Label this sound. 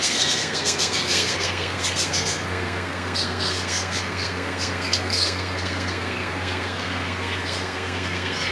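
budgerigar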